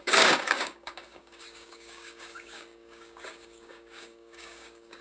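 Plastic crinkling and rustling from handling: a loud rustle about half a second in, then softer rustling, over a steady hum.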